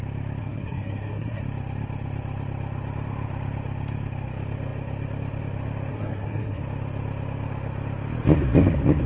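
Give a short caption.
Kawasaki Z900's inline-four engine idling steadily through a LeoVince LV10 Carbon slip-on exhaust.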